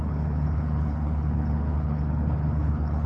Jablanac-Rab, Ferry
Waiting ferry to depart
Ličko-Senjska županija, Hrvatska